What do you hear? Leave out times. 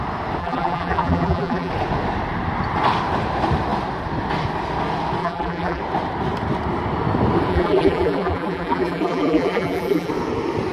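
A vintage W-class tram running on its rails as it approaches and draws up close, with a rumbling wheel-on-rail noise and a few knocks.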